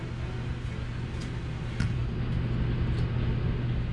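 Steady low hum of a camper's rooftop air conditioner running. A few light clicks of playing cards being handled sound over it, the loudest about two seconds in.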